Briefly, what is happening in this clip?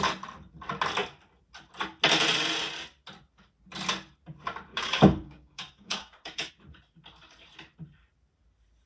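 A coin clinking and scraping against Lego bricks as it is fed into a Lego candy machine's coin mechanism, with plastic parts clacking: a run of irregular clicks and short rattles.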